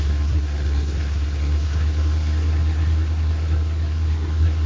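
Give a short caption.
Street traffic noise.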